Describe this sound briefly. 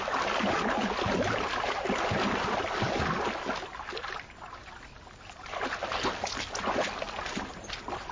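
Crocodiles splashing and sloshing in shallow water as they twist and roll to tear pieces from a hippo carcass.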